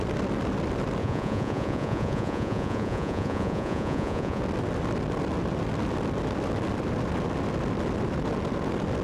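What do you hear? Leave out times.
Cessna 152 in flight, heard from a camera mounted outside the airframe: a steady, loud rush of wind over the housing mixed with the drone of its four-cylinder Lycoming engine.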